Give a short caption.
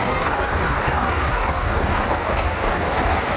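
Steady low rumble and road noise of a moving vehicle, even in level throughout.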